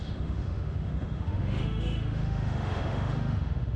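Steady low rumble of a motorcycle riding slowly through town traffic, with a short high beep about two seconds in.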